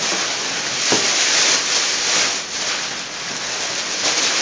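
Crinkly white packing wrap rustling and crackling as it is handled and pulled out of a cardboard box.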